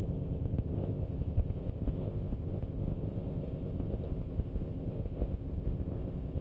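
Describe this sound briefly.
Wind rushing over the camera microphone in paraglider flight: steady, loud, low wind noise with no breaks.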